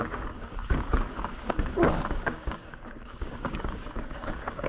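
Ibis Ripmo mountain bike rolling down a rocky dirt trail: tyre noise over dirt and stone, with frequent irregular knocks and rattles as the bike hits rocks and roots.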